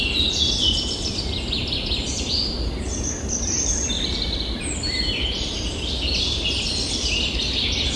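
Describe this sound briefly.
A dense chorus of many small birds chirping and singing, short overlapping calls without a break, over a low steady rumble.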